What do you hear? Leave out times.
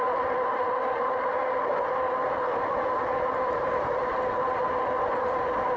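2018 RadRover electric fat-tyre bike cruising at speed under motor assist: a steady whine from the hub motor and tyres over even road and air noise.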